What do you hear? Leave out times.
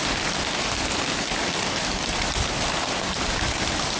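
Light rain falling on a wet lane and fallen leaves: a steady soft hiss with many scattered, sharp drop ticks.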